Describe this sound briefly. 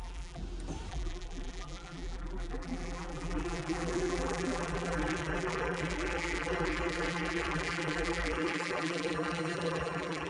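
Water Wizard automatic car wash machine running through a wash cycle.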